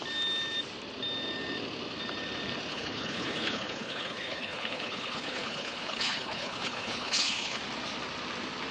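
A large truck's reversing alarm beeping about once a second over the truck's engine running, the beeps fading out about halfway through. Two short hisses come later.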